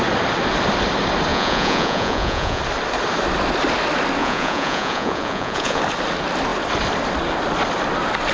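Loud, steady rush of whitewater in a river rapid, heard close from a kayak, with a few faint paddle knocks and splashes in the second half.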